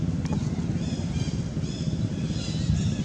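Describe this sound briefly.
Steady low rumble.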